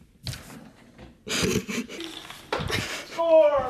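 A light knock about half a second in, then breathy bursts of laughter and a short vocal sound that falls in pitch near the end.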